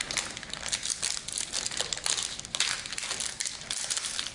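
Foil booster-pack wrapper crinkling as it is peeled open by hand: a dense run of irregular sharp crackles. The pack opens easily.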